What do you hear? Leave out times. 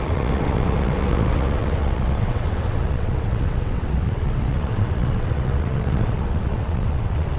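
Steady wind rushing over the microphone with road and engine noise from a motorcycle riding at speed, heaviest in the low end and unbroken throughout.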